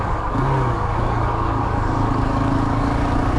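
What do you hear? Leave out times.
KTM 525 XC quad's single-cylinder four-stroke engine running under way, its revs rising and falling several times as the throttle is worked.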